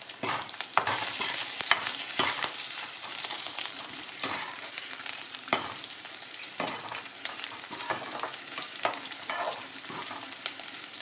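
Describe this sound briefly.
Sliced onion, garlic and carrot sizzling in hot oil in a metal kadhai while a perforated metal spatula stirs them, scraping and knocking against the pan at irregular intervals.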